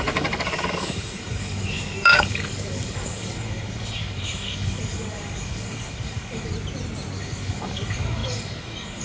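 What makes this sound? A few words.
cookware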